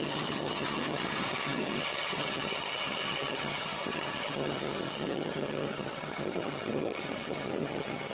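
Airbus A330-243's Rolls-Royce Trent 700 turbofan engines running as the airliner taxis. It is a steady high whine over a continuous rushing noise.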